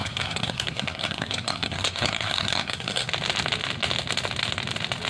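A heap of dry palm fronds catching fire and crackling, with rapid irregular pops and snaps as the flames take hold.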